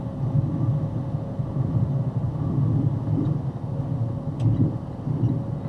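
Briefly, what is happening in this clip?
Road and engine noise of a vehicle cruising at about 70 mph, heard from inside the cab: a steady low rumble of tyres on asphalt with a faint constant hum.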